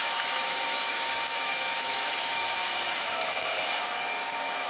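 Steady hiss of shop background noise with faint steady hum tones. A few faint light ticks come from a hex wrench turning oil galley plugs into the engine block.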